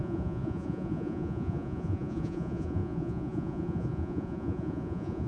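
Boeing 737-700 cabin noise: the twin CFM56-7B turbofan engines make a steady drone with a few held low tones, heard from inside the cabin.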